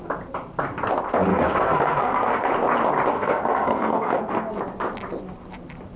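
A small audience applauding. The clapping swells about half a second in and fades out around four and a half seconds in.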